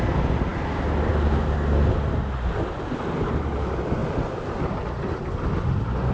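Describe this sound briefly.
Small boat's motor running steadily at low speed, with water rushing and splashing along the aluminium hull and wind buffeting the microphone.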